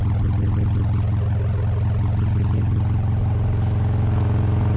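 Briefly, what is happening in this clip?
Harley-Davidson Heritage Softail's Milwaukee-Eight V-twin running at a steady cruising speed, a constant low engine drone with wind and road noise over it.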